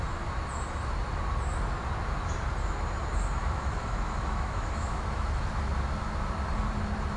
North Mississippi Regional Park - Mississippi RIver Water Treatment Plant North Minneapolis